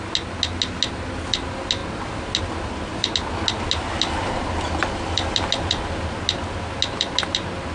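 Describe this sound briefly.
Quick clusters of sharp taps and clicks from a smartphone keyboard as a text is typed, over the low steady hum of a car cabin.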